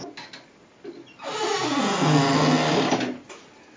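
A small motor running steadily for about two seconds, starting a little over a second in and stopping shortly before the end.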